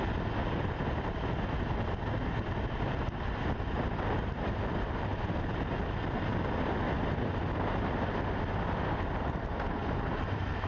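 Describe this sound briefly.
Honda CBF1000's inline-four engine running at road speed, mixed with steady wind rush on the microphone and tyre noise on a gravel road.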